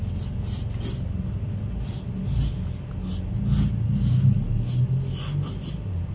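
Pencil scratching across drawing paper in a run of short, irregular strokes as lines are sketched.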